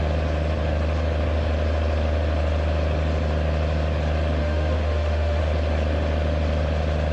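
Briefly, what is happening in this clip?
Allis-Chalmers D17 diesel tractor's six-cylinder diesel engine running at a steady, unchanging speed with a deep, loud drone, pulling a disk across the field.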